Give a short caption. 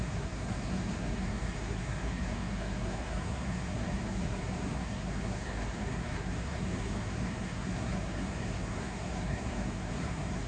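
Helicopter in flight heard from inside the cabin: a steady, loud drone of engine and rotor, with a few faint steady whining tones over it.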